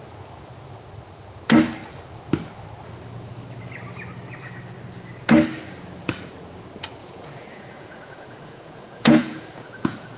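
Big Jim Buffalo longbow shot three times, about four seconds apart: each release is a sharp string thump. Each is followed within a second by a fainter click as the arrow lands.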